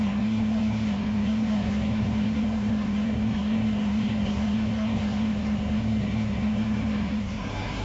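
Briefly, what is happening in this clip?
Kubota BX compact tractor's three-cylinder diesel engine running steadily.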